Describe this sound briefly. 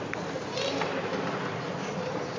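Room noise of a gathered congregation: an indistinct murmur of voices, including a child's, with rustling and a few light knocks.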